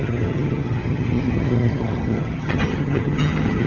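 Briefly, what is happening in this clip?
Double-stack intermodal freight train rolling past at close range: a steady rumble of steel wheels on rail, with scattered clacks as the well-car wheels cross rail joints.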